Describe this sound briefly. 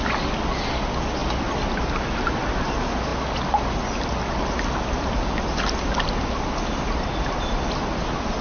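Birds calling over a lake shore, with a steady background of gently lapping water.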